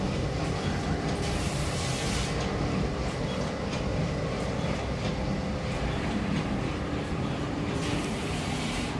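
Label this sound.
production machinery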